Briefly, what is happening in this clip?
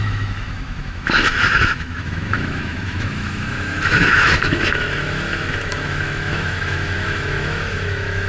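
Side-by-side UTV engine running steadily at low speed over a rough trail, with a few sudden knocks and rattles.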